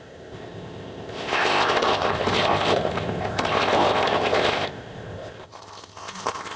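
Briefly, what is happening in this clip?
A car tyre rolling over a head of cabbage.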